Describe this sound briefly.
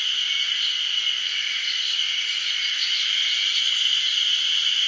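Steady, high-pitched buzzing drone of an insect chorus, unbroken throughout, with a couple of faint distant bird notes.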